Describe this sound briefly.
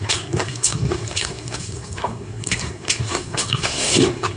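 Close-miked chewing and wet mouth sounds of someone eating chicken and fried rice by hand, with many irregular clicks and smacks throughout.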